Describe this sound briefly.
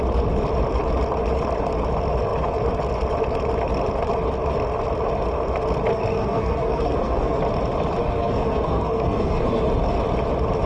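Steady wind rumble and road noise from a moving bike, heard on a handlebar-mounted camera, with a constant hum underneath.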